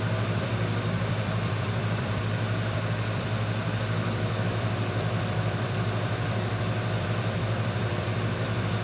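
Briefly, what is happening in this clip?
Arc welding: a steady buzzing hum with hiss from the welder and arc.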